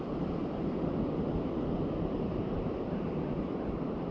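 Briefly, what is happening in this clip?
Ocean surf washing up on a sandy beach in a steady rush, with wind buffeting the microphone.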